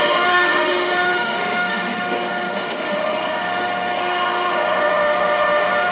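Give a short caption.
Mattison surface grinder running under power: a steady hum and whine of many held tones from its electric motors and hydraulic power unit.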